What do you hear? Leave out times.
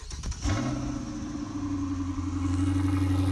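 Dodge Charger with its mid muffler deleted: two short chirps.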